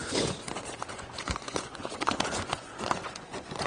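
A folded paper letter being unfolded and handled, rustling and crinkling in irregular quick crackles.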